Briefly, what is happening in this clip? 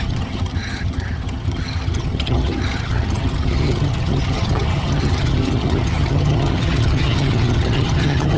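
Steady wind buffeting and rumbling on the microphone of a camera carried on a moving bicycle, with the bicycle's tyres running on a paved path.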